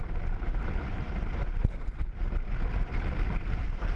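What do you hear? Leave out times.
Skeleton sled's steel runners sliding at speed down an ice track: a continuous loud rumble and hiss of runners on ice, with wind over the microphone.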